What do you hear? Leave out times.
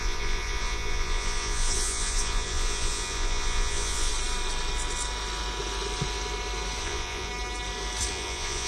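Micro RC crawler's N20 geared motor, a custom 105 rpm unit, whining steadily as the truck crawls over rocks.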